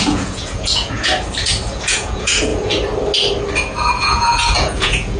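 Spoon and chopsticks clicking against bowls during a meal: a string of short, separate clicks and scrapes.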